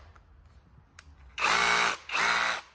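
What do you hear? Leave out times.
Cordless hammer drill (rotary hammer) briefly triggered with no load. After a sharp click.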